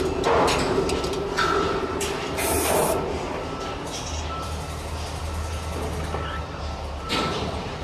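A vehicle's reversing alarm beeps steadily, a little faster than once a second, over a low engine rumble. A few short hissing bursts cut in, the loudest about two and a half seconds in.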